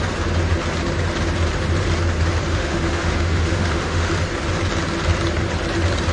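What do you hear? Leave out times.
HO scale model trains running over KATO Unitrack and a truss bridge: a rapid clicking clatter of wheels on the track over a steady low hum.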